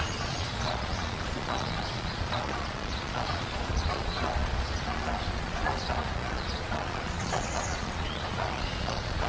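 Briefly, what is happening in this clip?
Birds calling outdoors: a dense, irregular run of short chirps and clicks, with a few brief high-pitched calls, over a low steady hum.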